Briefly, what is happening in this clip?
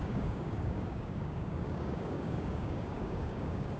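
Ocean waves washing in, with wind on the microphone: a steady rushing noise with no separate events.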